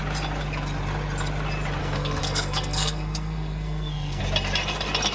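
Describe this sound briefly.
Komatsu D20A crawler bulldozer's diesel engine running under load, with the steel tracks clanking and rattling.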